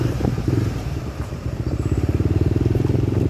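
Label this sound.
scooter engine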